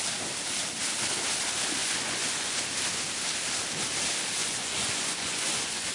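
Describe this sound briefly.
Tall dry grass rustling continuously as a herd of cattle walks through it.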